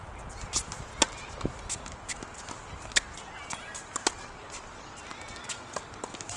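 Tennis rally on a hard court: rackets striking the ball and the ball bouncing, a string of sharp pops about a second apart.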